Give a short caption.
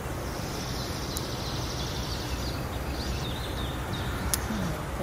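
Outdoor ambience: a steady low rumble of wind with faint bird chirps and a few small sharp clicks.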